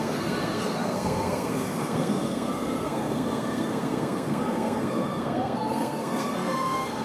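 Busy exhibition-hall background of crowd chatter and model machinery, with a small electric motor's whine rising and falling twice.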